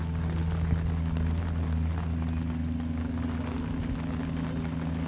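Mini excavator's diesel engine running steadily with a low hum while the machine works its arm.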